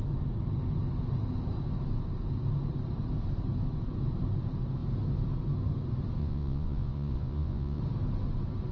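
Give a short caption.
Honda Civic cruising at highway speed, heard from inside the cabin: a steady rumble of engine and road noise.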